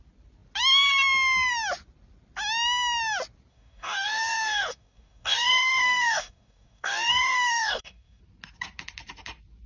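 Kitten meowing repeatedly: five drawn-out, high meows about a second long with short gaps between them, each rising and then falling in pitch.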